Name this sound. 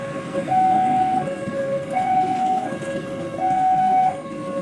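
level crossing alarm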